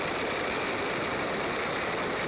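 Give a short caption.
Rushing wind and road noise from a motorcycle riding at speed, heard from the rider's seat, with the engine buried in it.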